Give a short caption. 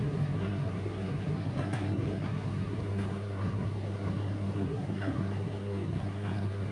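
Indesit IDC8T3 8 kg condenser tumble dryer running mid-cycle: a steady low hum from the motor and turning drum, with scattered light clicks.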